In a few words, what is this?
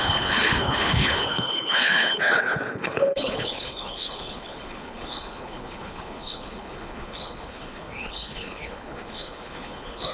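bird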